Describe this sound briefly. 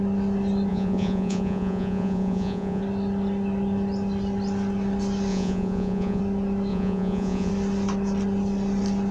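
A steady low hum, with faint scattered clicks and scratches from a soldering iron tip working the solder joints on the underside of a TV circuit board to desolder a resistor.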